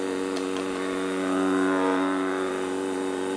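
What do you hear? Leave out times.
Stepper motors of a CNC mill built onto a Sherline 4410 lathe whining as they drive the axes and bring the spindle down towards a wooden block.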